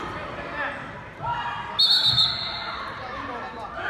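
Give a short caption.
Many voices talking and calling in an echoing gym.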